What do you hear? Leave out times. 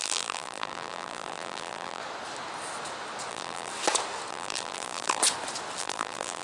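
Tennis balls struck by rackets and bouncing on a hard court during a rally.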